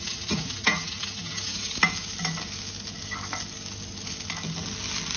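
A metal spoon stirring sliced onion, garlic and roasted spices in an aluminium kadai, clicking and scraping against the pan a few times over the steady sizzle of frying in a little oil.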